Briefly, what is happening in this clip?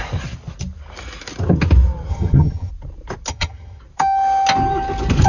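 A few knocks and thumps.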